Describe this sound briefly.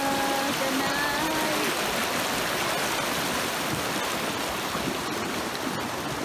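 Shallow river running fast over rocks in a riffle: a steady wash of flowing water.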